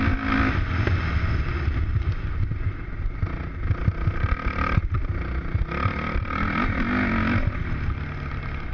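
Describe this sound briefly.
Off-road motorcycle engine revving up and down as it is ridden along a dirt track, pitch climbing and dropping again and again with short lulls where the throttle eases off. A steady low rumble runs beneath.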